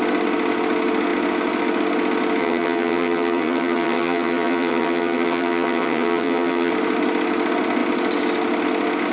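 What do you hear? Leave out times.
Steady mechanical whirr and clatter of a cine film projector running, a constant hum that does not change with the pictures.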